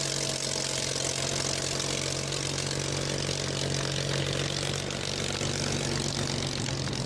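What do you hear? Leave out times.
Supermarine Spitfires' V12 piston engines running at a low, uneven idle as the fighters taxi past.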